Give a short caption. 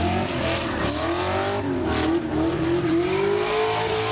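Two cars drifting in circles, their engines revving up and down in a repeated rising and falling pitch as the drivers work the throttle, over the steady screech and hiss of spinning, sliding tyres.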